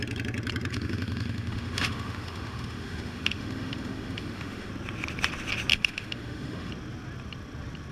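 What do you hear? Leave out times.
Yamaha Zuma 125 scooter riding slowly, its small single-cylinder engine running steadily amid other motorcycle engines.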